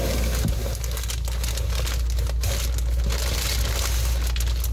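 Close, continuous crinkling and rustling, with a light knock just under half a second in.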